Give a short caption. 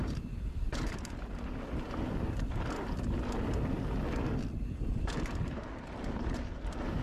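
Polygon Siskiu T7 mountain bike riding a dirt singletrack: steady tyre rumble and rattle over packed dirt, with wind on the microphone and a few brief lulls.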